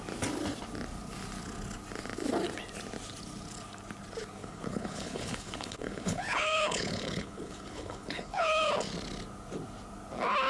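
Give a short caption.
Domestic cat purring steadily close to the microphone while being stroked.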